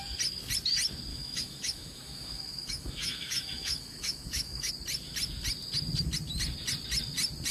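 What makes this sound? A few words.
bird chick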